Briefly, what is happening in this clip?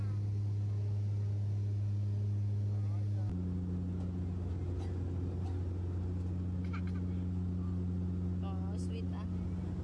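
Turboprop airliner's propeller engines heard from inside the cabin: a loud, steady low drone with a constant pitch.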